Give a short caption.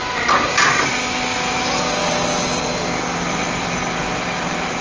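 Roll forming machine running, a steady motor-and-roller hum as the steel garage door track profile is formed and fed through.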